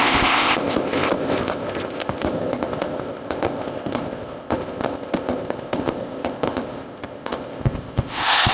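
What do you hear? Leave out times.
Fireworks display: a fast, irregular string of sharp bangs from bursting aerial shells.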